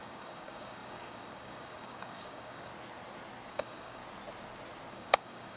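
Steady low hiss of room and recording noise, broken by two short sharp clicks: a soft one a little before three and a half seconds in and a much louder one about a second and a half later.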